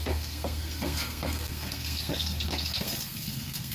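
Potatoes frying in hot oil, crackling with irregular sharp pops.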